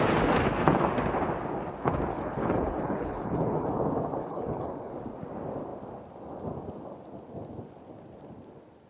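Thunder: a loud clap that rumbles on, with sharper cracks about one and a half and nearly two seconds in, slowly fading away.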